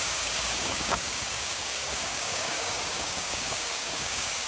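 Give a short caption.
Artificial waterfall spilling over tiered rocks into pools: a steady rush of falling and splashing water.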